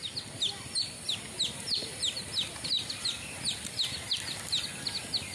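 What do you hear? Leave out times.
Birds chirping in long runs of short, rapidly repeated high notes.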